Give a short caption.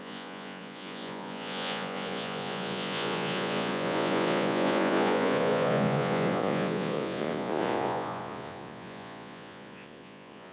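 Panavia Tornado jet passing low on landing approach with its gear down.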